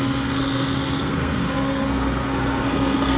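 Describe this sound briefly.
An engine running steadily.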